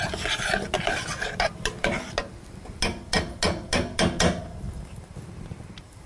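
A spoon stirring thick chili sauce in a saucepan, then a quick run of about seven sharp clinks of the spoon against the pan.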